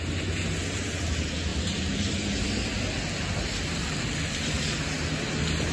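Traffic on a rain-soaked road: a steady hiss of tyres on wet pavement over a low engine hum.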